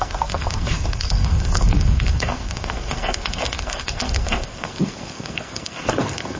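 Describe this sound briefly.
Popcorn popping and rattling in a small popcorn pan held over a campfire: irregular sharp pops through the whole stretch, mixed with the crackle of the fire.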